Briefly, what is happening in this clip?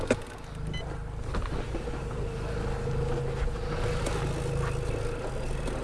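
Fishing boat's motor running steadily at trolling speed, with wind and water noise.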